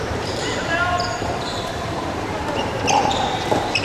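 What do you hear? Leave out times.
Sharp hits of rackets striking a ball in a doubles rally on a hardwood gym floor, mixed with short high squeaks of sneakers on the floor. Players' voices call out during and between points.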